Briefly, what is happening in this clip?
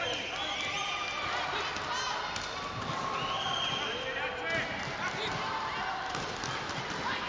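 Taekwondo fighters' feet stepping and stamping on the competition mat, with kicks thudding on the body protectors.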